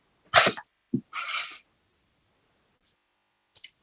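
A person sneezes once, about half a second in, followed by a short breathy sound, heard through a video-call microphone. Two quick clicks come near the end.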